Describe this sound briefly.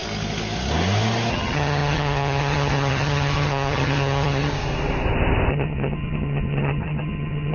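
Chainsaw on a pivoting sawmill frame cutting a California buckeye burl.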